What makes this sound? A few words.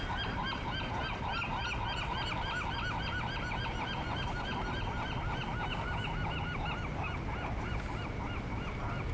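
animal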